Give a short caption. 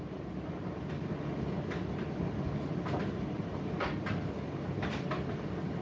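Indesit IDC8T3 condenser tumble dryer running mid-cycle: a steady motor and drum hum, with irregular knocks and clicks from the load tumbling in the drum.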